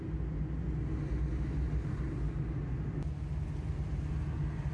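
Steady engine and road noise of a car driving on a wet road, heard from inside the cabin: a continuous low drone.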